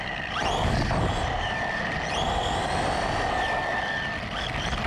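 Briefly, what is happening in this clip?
Small brushless RC truck running on asphalt, heard up close: the electric motor's whine rising and falling with the throttle over the rumble of tyres and drivetrain.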